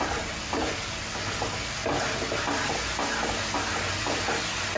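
Spatula stirring and scraping a spice paste (masala) frying in oil in a small non-stick kadai, over a steady sizzle, with repeated strokes about two a second; two strokes, about two seconds in and near the end, are louder. The masala is being fried down (kosha).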